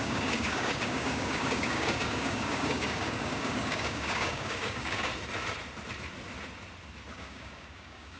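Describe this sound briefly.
KRL Commuter Line electric trains running by on the tracks.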